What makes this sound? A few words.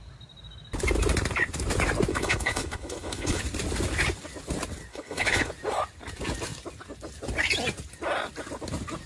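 rooster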